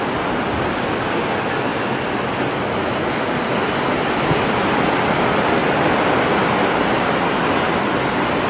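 Ocean surf breaking along the beach: a steady, even wash of waves.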